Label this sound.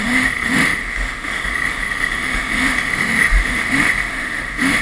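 vehicle engine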